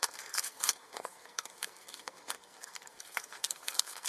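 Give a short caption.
Cardboard toy boxes with plastic inserts being opened by hand: irregular crinkling, tearing and rustling, with many small clicks and knocks of plastic as the toy trains are pulled free.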